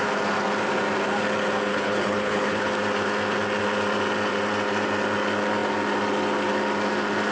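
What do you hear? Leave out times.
SuperFogger TH-160 thermal fogging machine's pulse-jet engine running steadily while it pours out dense fog: one constant deep pitch with higher tones above it, loud and unchanging.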